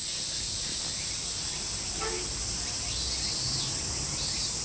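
Steady high-pitched chorus of insects chirring in the trees.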